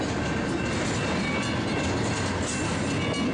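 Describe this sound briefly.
Double-stack container freight cars rolling past at trackside: a loud, steady rumble of steel wheels on rail, with a few faint, steady high ringing tones.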